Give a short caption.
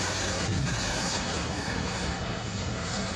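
Motor vehicles passing on the road, their engine hum sweeping down in pitch as each goes by.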